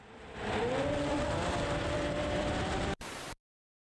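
Snowmobile engine in a road tunnel. It rises in pitch as it accelerates over the first second, then runs at steady high revs. It breaks off about three seconds in, comes back as a short burst, and then cuts off suddenly.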